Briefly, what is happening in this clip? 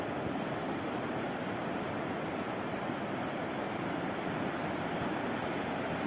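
A fast, muddy river rushing over rapids and a stony bed, a steady noise of running water.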